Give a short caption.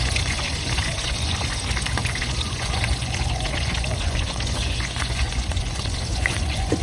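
Spiders frying in hot oil in a small wok, a steady sizzle.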